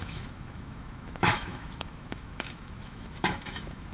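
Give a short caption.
Sharp, irregular knocks and cracks of a long-handled tool striking burning pallet wood, about a dozen blows in all.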